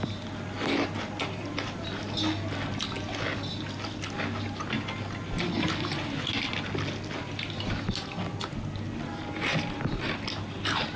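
Close-miked eating sounds of rice and fried fish eaten by hand: chewing, lip smacks and many short scattered clicks, over a steady low hum.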